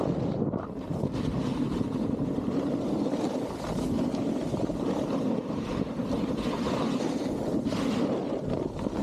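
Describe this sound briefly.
A snowboard running and carving over packed snow, a steady scraping hiss of the base and edges, mixed with wind rushing over the microphone.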